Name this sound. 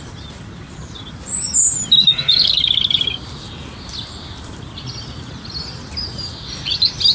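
bird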